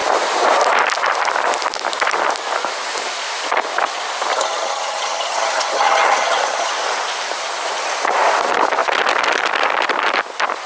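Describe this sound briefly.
Thunderstorm rain and gusting wind, a noisy rush that swells and eases in waves, louder a few times, with scattered sharp clicks. No rumble of thunder.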